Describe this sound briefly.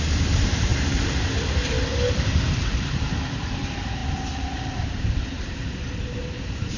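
Freight train rolling past: a steady rumble and clatter of freight-car wheels on the rails.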